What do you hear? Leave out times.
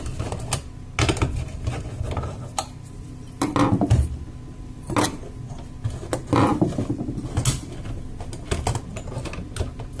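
Screwdriver working the screws of a CPU heatsink loose, with irregular sharp metal clicks and ticks, some louder knocks among them.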